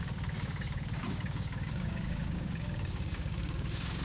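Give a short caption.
Small farm tractor's engine running steadily, a low pulsing drone.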